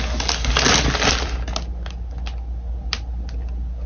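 Thin plastic packaging crinkling as a plastic mailer bag and plastic-wrapped packs of leggings are handled. The crinkling is dense for about the first two seconds, then thins to a few light clicks and rustles.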